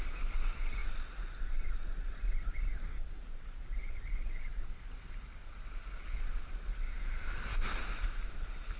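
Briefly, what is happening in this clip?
Wind buffeting the microphone with a steady low rumble, over the wash of small ocean waves breaking and running up the beach, the surf swelling louder a few times.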